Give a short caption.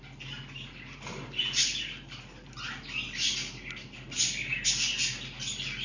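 Cockatiels chirping and squawking in short calls, mixed with the pecking and crunching of a cockatiel eating pellets from a plastic feeder.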